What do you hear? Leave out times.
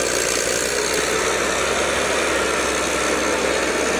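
Engine of a small amphibious swamp tractor running steadily as it works through mud and water, its note wavering slightly with the load.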